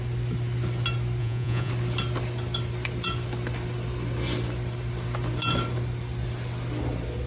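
A few faint clinks and taps of wire-stemmed artificial maple leaves knocking against a ceramic container as they are arranged, each with a short ring; the two sharpest come about three and five and a half seconds in. A steady low hum runs underneath.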